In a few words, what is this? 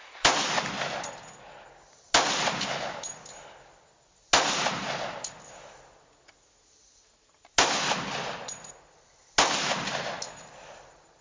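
gunshot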